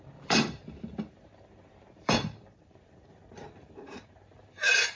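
A metal spoon striking cookware: two sharp clinks about half a second and two seconds in, a few lighter taps, then a brief scrape near the end.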